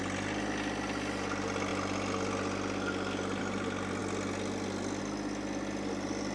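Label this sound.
tractor engine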